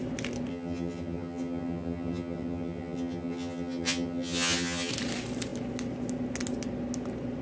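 Small plastic zip bags of diamond painting drills crinkling and clicking as they are handled, with a longer crinkle a little under four and a half seconds in. A steady low hum runs underneath.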